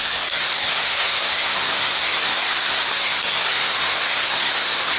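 Steady hiss of rain falling on wet dead leaves in woodland, with a few faint ticks of drops.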